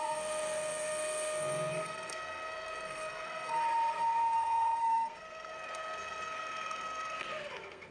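Metal lathe turning the outside edge of an aluminium disc, its drive whining steadily, with a higher singing tone that comes in twice as the tool cuts. Near the end the whine falls in pitch and fades as the lathe spins down.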